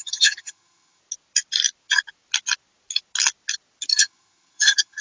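Trading cards and their pack wrapper being handled: an irregular run of short, crisp rustling clicks, a few to a second.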